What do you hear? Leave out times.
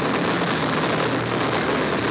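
A dense fireworks barrage.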